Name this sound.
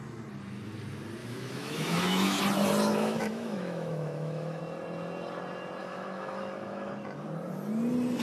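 car engine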